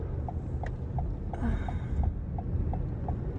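Inside a car cabin: steady low engine and road rumble, with the turn-signal indicator ticking evenly about three to four times a second. A brief hiss comes near the middle.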